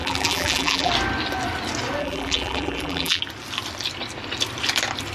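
Someone biting into and chewing pieces of braised chicken adobo with rice, with wet mouth clicks and smacks; one sharper click about three seconds in.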